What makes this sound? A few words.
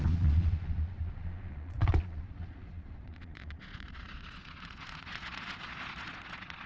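fireworks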